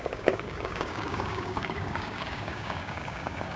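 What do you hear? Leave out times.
Gravel crunching steadily under footsteps walking down a gravel driveway, with a golf cart driving away ahead on the same gravel.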